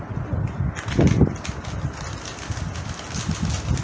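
Plastic and foil snack packets crinkling and rustling as they are handled and torn open, an irregular crackle of many small sounds, busier from about a second in.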